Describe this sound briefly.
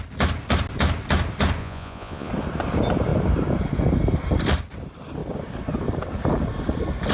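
Armoured vehicle running with a steady low rumble, over which sharp gunfire bangs go off.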